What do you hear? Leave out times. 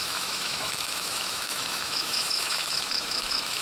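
Meat frying in a skillet over a charcoal fire.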